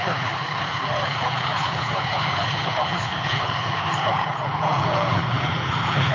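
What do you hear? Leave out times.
A Mikoyan MiG-29 fighter's twin turbofan engines giving steady jet noise as it flies its display, with people talking underneath.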